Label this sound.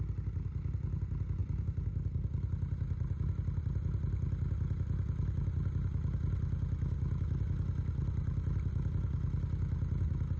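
motorcycle engine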